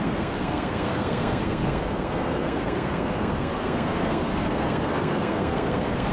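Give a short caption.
Whitewater river rapids rushing steadily.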